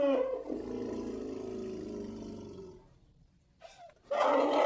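Elephant trumpeting. A high call ends about half a second in and is followed by a lower, fading call lasting a couple of seconds; after a pause of about a second, another loud high call begins near the end.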